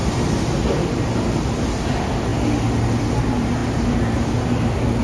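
Steady rumble and hum of a railway station platform, with a JR electric commuter train at the platform.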